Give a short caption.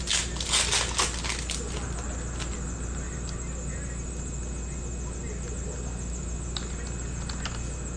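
Foil wrappers of Bowman Sapphire baseball card packs being torn open and crinkled by hand, in about six short bursts.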